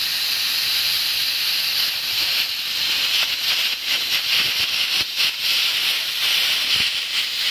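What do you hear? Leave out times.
Plasma cutter cutting through the sheet-steel fender of a 1981 Honda Civic: a loud, steady hiss from the arc and air jet.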